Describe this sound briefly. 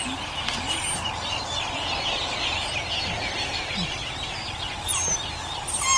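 Thai Ridgeback puppies whining and yipping.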